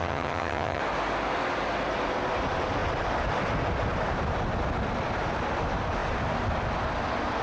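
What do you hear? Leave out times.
Boeing 757 freighter's two jet engines at taxi power: a steady rushing noise with a faint steady whine.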